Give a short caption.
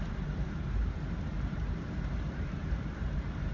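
Boeing 747-400 on its takeoff roll at takeoff thrust, heard from inside the cockpit: a steady, loud low rumble.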